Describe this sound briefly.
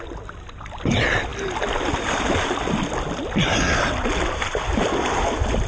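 Lake water splashing and sloshing close to a camera held at the water's surface, as a swimmer moves through the water and climbs a dock ladder.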